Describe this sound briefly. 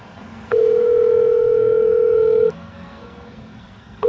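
Telephone ringback tone heard through a payphone handset while a call goes unanswered.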